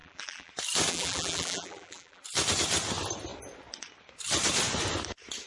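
Automatic gunfire: three sustained bursts of rapid fire, each about a second long and about two seconds apart, each tailing off as it fades. Softer scattered shots come before the first burst.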